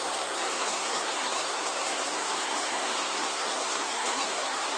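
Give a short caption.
Steady rain falling, a dense, even hiss.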